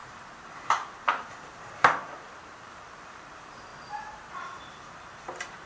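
Sharp metallic knocks from handling a stainless-steel HHO cell plate module and a steel rule as they are set down on a hard surface. There are three knocks between a half and one and a half seconds in, the last the loudest, then a few faint clicks near the end.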